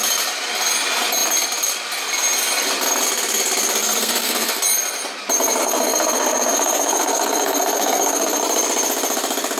Jack Hammer3
a Jackhammer at work outside my home. pt. 3